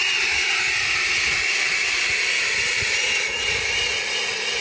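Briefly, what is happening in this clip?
Countertop blender puréeing soaked chilies into a chili sauce. It starts and stops a couple of times.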